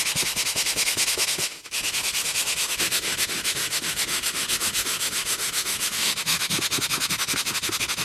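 Hand sanding block with sandpaper rubbed back and forth over wooden floorboards. It makes fast, even scraping strokes, about eight a second, with a short break about one and a half seconds in.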